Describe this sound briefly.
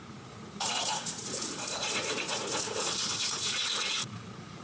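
Teeth being brushed with a toothbrush.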